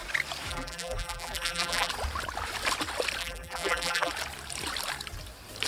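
Water sloshing and splashing in irregular bursts as a carp is carried into the lake shallows for release, over a low rumble on the microphone.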